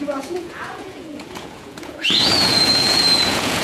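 Domestic pigeons cooing softly, then about two seconds in a sudden loud rush of many wingbeats as the flock takes off. A long high whistle sounds over the wingbeats and falls slightly in pitch.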